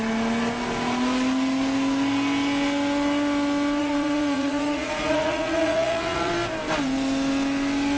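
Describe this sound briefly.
Mk3 Ford Capri racing engine heard from inside the cockpit, at racing speed.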